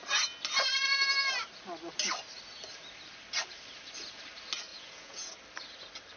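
A goat bleating once, a long wavering call about half a second in, among scattered sharp clicks and knocks.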